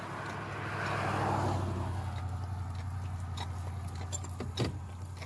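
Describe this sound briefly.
Steady clip-clop of a Friesian-cross horse's hooves on asphalt as it pulls a buggy. Motor vehicles pass on the road.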